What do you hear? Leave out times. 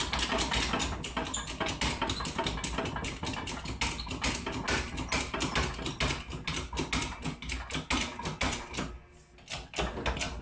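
A keyway broach is pushed through a gear's bore in a shop press, giving a run of sharp clicks and scraping as it cuts.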